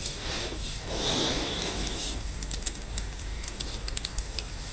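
Computer keyboard being typed on: faint, irregular keystroke clicks, with a soft hiss lasting about a second starting about a second in.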